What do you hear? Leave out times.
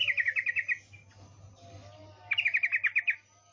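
Female yellow-vented bulbul (trucukan) calling in breeding condition, the 'ngecuplik' call used as a lure to set males singing.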